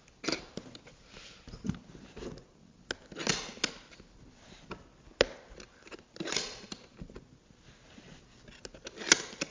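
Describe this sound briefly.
A large C-clamp being screwed down by hand onto hot-water-softened wooden strips in a bending form: irregular metallic clicks and clinks from the screw and handle, with a few louder knocks spread through.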